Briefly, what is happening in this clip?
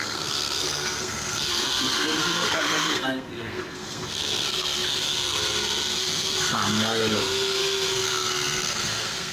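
A small DC motor running a homemade water pump, a steady whir, with water splashing.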